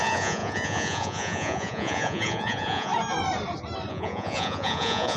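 Gamecocks crowing and clucking, several birds calling over one another.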